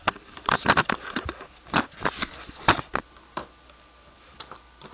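Handling noise from a webcam microphone: a rapid, irregular run of sharp clicks and knocks, thickest between about a half and three and a half seconds in, with a few more near the end, over a steady background hiss.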